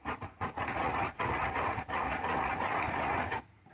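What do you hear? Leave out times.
Steel ladle scraping and stirring around a nonstick frying pan full of thick milk-powder batter being cooked down into mawa.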